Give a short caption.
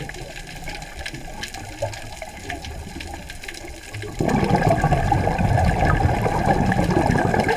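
Scuba diver breathing underwater through a regulator.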